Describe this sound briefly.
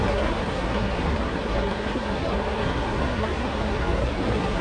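Steady rush of churning white water in the propeller wake of the cruise ship Symphony of the Seas, with wind rumbling on the microphone.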